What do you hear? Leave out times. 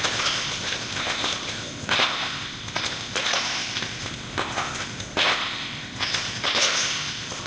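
Ceremonial drill rifles being spun and handled.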